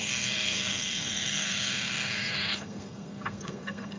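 Small 12-volt DC motor running at full speed when powered from test leads, a steady high-pitched whine that starts at once and cuts off suddenly after under three seconds when the power is removed.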